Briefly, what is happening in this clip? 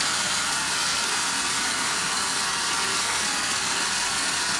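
A 2000 Case 580L backhoe's four-cylinder diesel engine running steadily.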